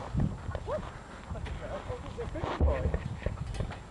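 Voices in the background with scattered knocks, and one loud thud just under three seconds in.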